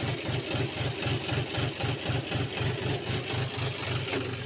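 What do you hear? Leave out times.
John Deere tractor's diesel engine running as the tractor drives through mud.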